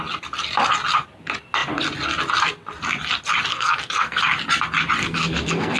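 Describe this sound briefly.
A metal spoon stirring and scraping a mixture of PVA glue and borax activator in a bowl as it thickens into slime, in quick repeated strokes with a couple of short pauses.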